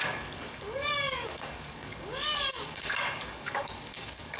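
A cat meowing twice, each meow rising then falling in pitch, over scattered light clicks and rustles of roasted duck being torn apart by hand.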